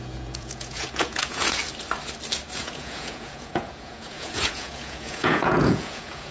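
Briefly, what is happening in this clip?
Plastic wrapping being peeled and crinkled off water purifier filter cartridges, with light clicks and knocks as the plastic cartridges are handled.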